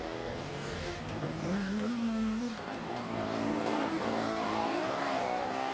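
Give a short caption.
Formula SAE race car engines revving, the pitch climbing and dropping again and again as the cars speed up and slow through corners.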